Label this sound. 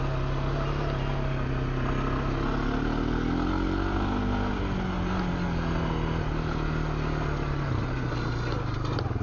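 ATV engine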